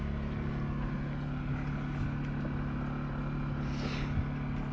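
Boat's onboard engine running with a steady low hum.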